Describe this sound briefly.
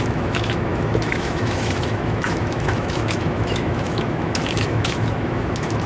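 A spatula scraping and tapping against a ceramic mixing bowl while a thick, creamy potato salad is scooped out with soft squishing, giving scattered sharp clicks.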